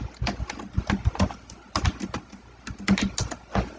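Typing on a computer keyboard: a run of uneven keystrokes with short pauses, as a short name is typed into a text field. A single louder key press comes near the end.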